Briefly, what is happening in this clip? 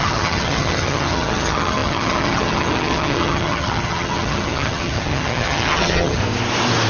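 Touring car racing engines running steadily.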